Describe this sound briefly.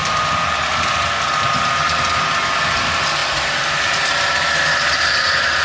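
Model freight train of covered hopper cars rolling along the layout track over a truss bridge.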